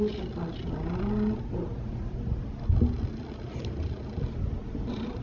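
A woman's muffled, whimpering moan through the hand over her mouth, held on one pitch for about two seconds: a nervous reaction to the needle during a blood draw. A brief low bump follows about two and a half seconds in.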